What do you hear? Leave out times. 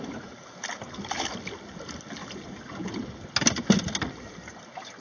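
Water lapping against a small boat's hull at rest.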